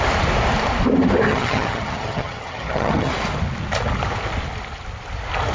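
Water splashing and churning as large animals move through a water hole, with wind noise on the microphone. A brief louder sound comes about a second in.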